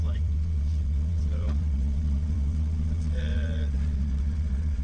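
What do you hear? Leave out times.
Cammed 5.3 L V8 with a BTR Stage 4 truck cam and headers, heard from inside the cab while driving.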